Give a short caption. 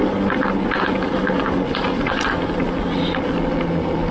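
Canyon Spectral:ON e-mountain bike rolling along a leaf-covered trail: tyres crackling over dry leaves and grit, with a steady low hum from the drive motor.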